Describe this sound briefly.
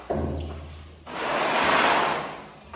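A broom at work on a tiled floor and wall.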